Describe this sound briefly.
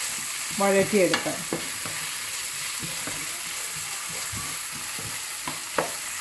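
Sliced onions sizzling as they fry in hot coconut oil, stirred with a wooden spatula in a nonstick pan: a steady frying hiss, with the spatula scraping through the onions and tapping the pan sharply a couple of times late on.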